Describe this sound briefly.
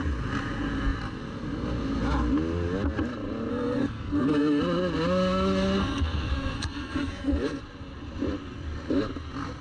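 Motocross bike engine heard from on board, revving up and dropping back over and over as the rider accelerates, shifts and rolls off around a dirt track, with wind rumbling on the microphone.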